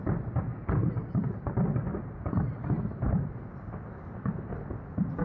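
Fireworks bursting overhead, many deep booms in quick irregular succession that thin out over the last couple of seconds.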